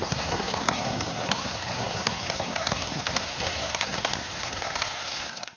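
Steady crackling noise full of small irregular clicks, cutting off suddenly near the end.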